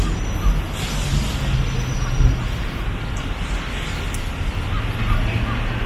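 Busy city street ambience: a steady low rumble of road traffic, with a few faint bird chirps.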